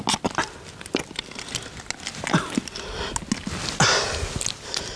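Bare hands digging and scooping in dry, cracked clay soil: irregular scrapes, taps and knocks of crumbling clods, the loudest about four seconds in.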